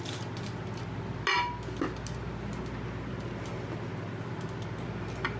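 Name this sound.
glass dish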